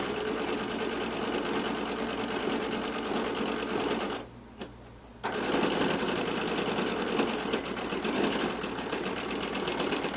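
Home sewing machine stitching fast and steadily in free-motion embroidery through a baseball cap. It stops for about a second near the middle, then starts up again.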